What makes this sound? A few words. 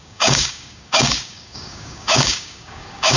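BB gun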